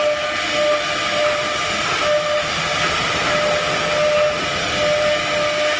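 CNC router running, a steady whine over a broad, even hiss.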